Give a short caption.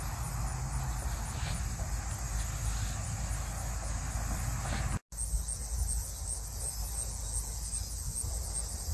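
Insects chirping steadily in a high, rapidly pulsing drone, over a low wind rumble on the microphone.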